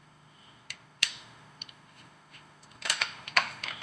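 Sharp clicks and taps of circuit boards being handled and one Arduino shield's header pins pressed onto another. There is a single loud click just over a second in, then a cluster of clicks about three seconds in.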